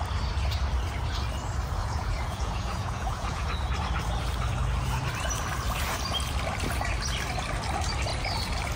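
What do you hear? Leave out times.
Steady trickling, splashing water, with a low rumble underneath and small scattered high ticks.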